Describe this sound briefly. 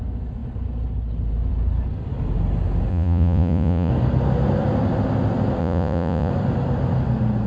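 Semi-truck diesel engine heard from inside the cab, running steadily as the rig moves at low speed.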